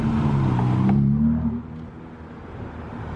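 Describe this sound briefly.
A sports car's engine pulling away and passing.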